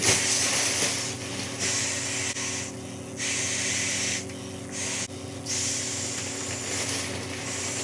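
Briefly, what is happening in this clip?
A full-length inflatable sleeping pad being blown up by mouth: several long, breathy exhalations rushing air into the valve, with short pauses between breaths.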